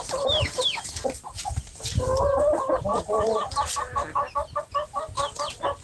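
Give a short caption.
Chickens clucking.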